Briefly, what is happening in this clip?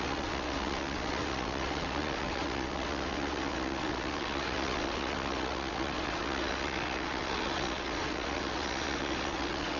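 Steady jet-airliner noise from a parked Boeing 787-8 at the gate: a constant rushing drone with a held hum underneath, unchanging throughout.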